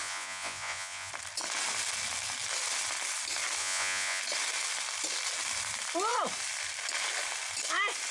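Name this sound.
frying rice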